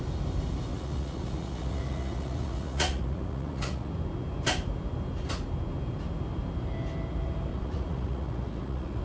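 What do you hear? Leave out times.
Hiroden 5100-series low-floor tram running, heard inside the car as a steady low rumble.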